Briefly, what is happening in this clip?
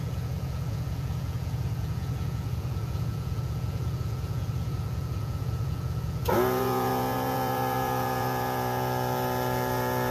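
A low steady hum.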